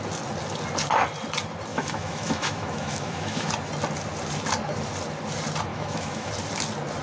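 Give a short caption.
Hands kneading raw minced meat (keema) with spices in a glass bowl: soft squishing with frequent small clicks and taps.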